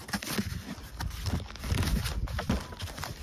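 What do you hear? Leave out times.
Clear packing tape being peeled and ripped off a cardboard box, with the cardboard crackling and scraping as the flaps are worked open, in irregular bursts with short sharp snaps.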